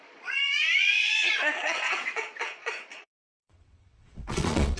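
A domestic cat yowling: one long drawn-out meow that rises in pitch, then breaks into a few shorter cries. After a short gap, a few dull thumps near the end.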